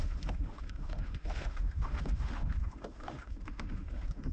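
Water lapping and splashing against the hull of a Hobie Compass pedal kayak under way, with wind rumbling on the microphone.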